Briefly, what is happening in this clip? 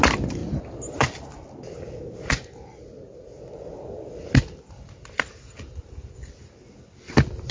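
Wood being chopped by hand.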